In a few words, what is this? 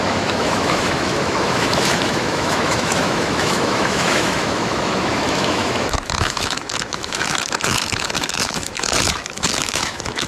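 plastic packaging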